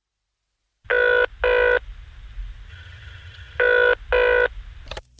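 Telephone ringing in the British double-ring pattern, two double rings, with a thin, band-limited sound as if heard over a phone line. A low hum runs under the rings, and a short click near the end is the call being picked up.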